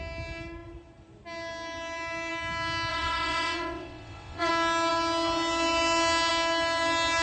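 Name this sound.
train horn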